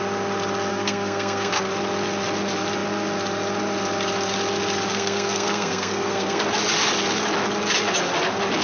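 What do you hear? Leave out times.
Excavator's diesel engine running at a steady speed while its bucket crushes a car body.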